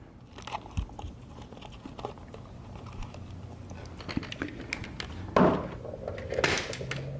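Camera handling noise: the camera is gripped and moved, giving rustling, scrapes and scattered clicks on the microphone. Three louder bursts of rubbing come in the second half.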